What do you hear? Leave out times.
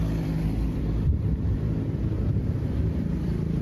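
Motor vehicle engines running on the road close by.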